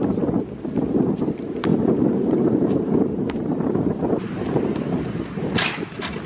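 Wind buffeting the microphone in a loud, steady rumble, with a handful of sharp knocks from a basketball bouncing and striking the hoop.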